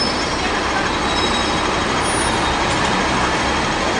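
Steady rumbling background noise with a faint hiss and no distinct events.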